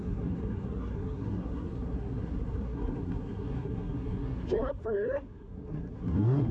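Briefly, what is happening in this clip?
Sea-Doo personal watercraft engine idling steadily as the ski moves at slow, no-wake speed.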